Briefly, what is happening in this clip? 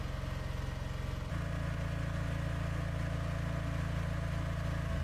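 Propane-fed Honda 15 kW generator engine running, given more throttle to reach the speed at which the generator energizes.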